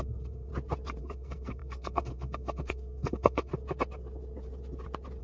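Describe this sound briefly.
Kitchen knife chopping squash into cubes on a wooden cutting board: a long run of quick, uneven knife strikes on the board.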